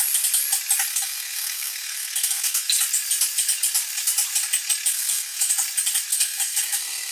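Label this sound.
woodworking tool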